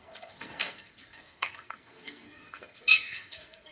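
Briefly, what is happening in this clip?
A few sharp clicks or knocks.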